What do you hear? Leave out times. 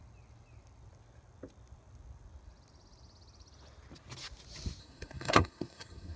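Handling noise and a low rumble on a phone microphone.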